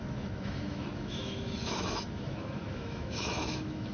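A person slurping noodles from a bowl: three short, hissing slurps, the second the longest and the last brief, near the end.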